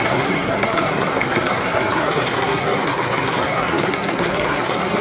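Mini tractor's engine sound running steadily at idle, with no change in pace.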